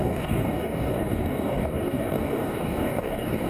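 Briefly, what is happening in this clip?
Wind buffeting the camera microphone, mixed with the rumble of mountain bike tyres on a concrete and dirt track during a fast descent.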